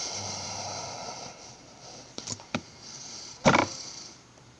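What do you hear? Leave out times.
Beatboxer's mouth sounds.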